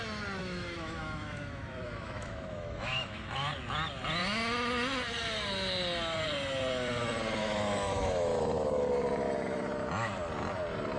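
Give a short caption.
MCD XR5 1/5-scale gas RC buggy's two-stroke engine revving up and down as it is driven, its pitch rising and falling in several long sweeps.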